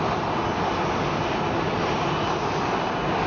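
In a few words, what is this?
jet engine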